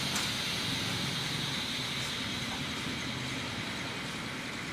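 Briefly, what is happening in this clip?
Steady hiss from a car-wash hydraulic lift being let down.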